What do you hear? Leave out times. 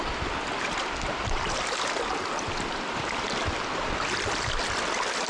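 Fast, shallow creek water rushing steadily over gravel, with wind buffeting the microphone. A few brief knocks stand out.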